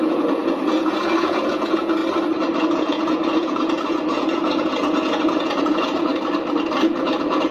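Recorded tank engines running steadily, a sound clip played by an Elmod Fusion Pro RC tank sound board through a small boxed loudspeaker.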